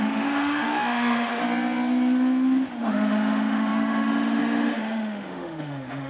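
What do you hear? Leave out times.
Rally car engines revving hard, the pitch climbing through each gear and dropping at every change, with tyre squeal. Three clips are cut together.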